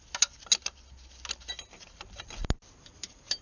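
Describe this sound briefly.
Metal spanner working a bolt on the gearbox: bursts of quick metallic clicks and clinks.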